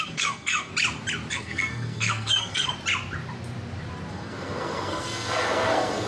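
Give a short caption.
A puppy yipping in quick runs of short, high-pitched yelps, in four bursts of several yips each. A rustling noise rises in the gap before the last burst.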